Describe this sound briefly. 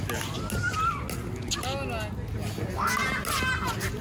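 Pickleball paddles striking a plastic ball and the ball bouncing on the hard court: sharp, irregularly spaced pops.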